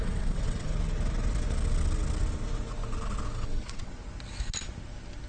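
Graphite pencil scratching on sketch paper in quick shading strokes. The scratching stops about three and a half seconds in, followed by a couple of light clicks.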